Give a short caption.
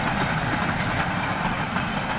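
Steam-hauled goods train passing and drawing away, its wagons and brake van rolling along the track, the sound slowly fading.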